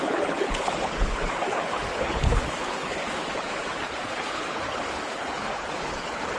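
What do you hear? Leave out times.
Riffled freestone trout stream flowing steadily, a continuous rush of moving water close by, with a few brief swells and low bumps.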